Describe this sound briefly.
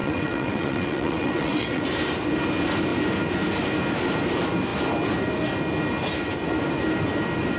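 Union Pacific freight train's boxcars rolling past at a grade crossing: a loud, steady rumble of wheels on rail with scattered clanks and knocks, and a steady high-pitched squeal over it.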